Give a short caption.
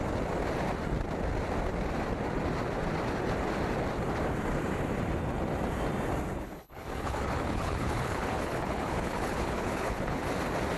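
Wind rushing over the camera microphone on a Yamaha sport motorcycle moving at speed, cruising in fifth gear at about 70 km/h, with the engine's steady note underneath.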